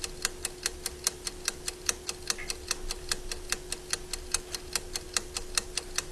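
Rapid, evenly spaced mechanical ticking, about four ticks a second, over a faint steady hum.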